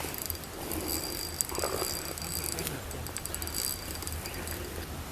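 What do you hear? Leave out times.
Insects trilling a steady high note that comes and goes, with scattered faint clicks.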